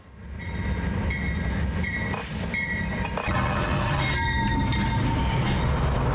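GE P42DC diesel-electric locomotive approaching and rolling directly over a camera between the rails: a low rumble of engine and wheels grows louder, and it gets heavier from about three seconds in as the locomotive passes overhead. High ringing tones come and go above the rumble.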